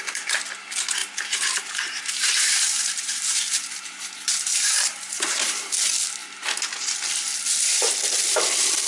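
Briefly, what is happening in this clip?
Unboxing handling noise: a cardboard flashlight box opened and a plastic bubble-wrap sleeve crinkled and pulled off the flashlight, with scattered clicks and knocks.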